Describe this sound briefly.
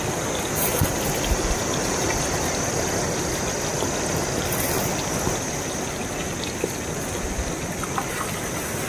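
Steady hiss of a lit gas burner on a small LPG cylinder.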